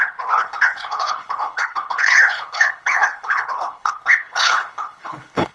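Young chukar partridge calling in a quick, uneven run of short notes, several a second, with a brief low thump near the end.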